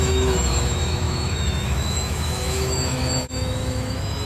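Electric motors and propellers of small Hobby City Piaget RC foam planes whining in flight, two or more at different pitches that drift slightly as the planes manoeuvre. The sound cuts out briefly about three and a half seconds in.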